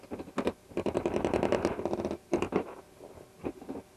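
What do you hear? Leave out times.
Claw hammer tapping bolts down into the holes of a plastic cart tub: several quick runs of light, rapid taps with short pauses between.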